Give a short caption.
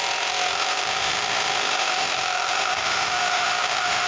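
Electric drill boring into a concrete foundation wall, its motor running steadily under load.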